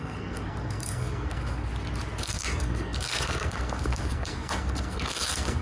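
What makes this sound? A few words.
wrapping paper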